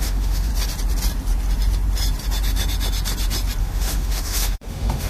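A cloth rag rubbing and scrubbing across an oily aluminium crankcase-breather cover, wiping off old crumbling sealant in a steady scratchy rhythm.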